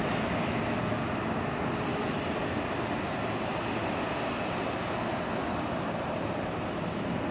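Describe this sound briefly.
British Airways Boeing 777 landing and rolling out.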